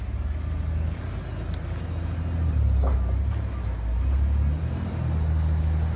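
Toyota off-road truck's engine pulling at low speed as it crawls up a rock ledge, the throttle swelling about two and a half seconds in and again about four and a half seconds in. A short squeak sounds about three seconds in.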